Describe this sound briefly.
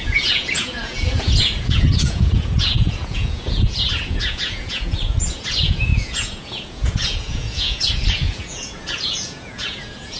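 Small birds chirping: many short, quick, downward-sweeping notes repeated throughout.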